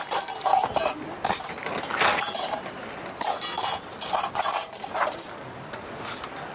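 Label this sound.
handling noise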